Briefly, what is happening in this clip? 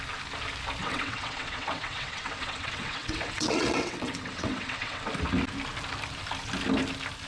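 Lumpia deep-frying in the oil of a stainless electric deep fryer, a steady sizzle.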